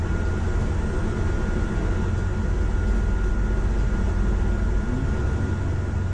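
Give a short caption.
Bus engine and drivetrain running steadily while the bus drives, heard from inside: a low rumble with a thin steady high whine, the engine note rising now and then.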